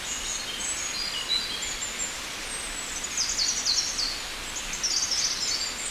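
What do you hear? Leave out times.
Small birds chirping, many short high calls and quick trills scattered throughout, over a faint steady hiss.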